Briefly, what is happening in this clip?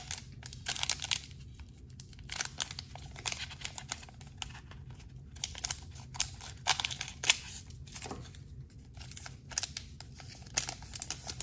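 A foil trading-card pack wrapper being torn open and crinkled, in bursts of crackling, with the cards handled. It runs over a low steady hum.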